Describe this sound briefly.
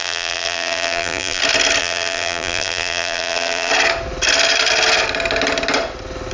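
A parting tool cuts into a spinning ash blank on a wood lathe, removing material to form a tenon. A steady rasping hiss of the cut rides over the lathe's motor hum.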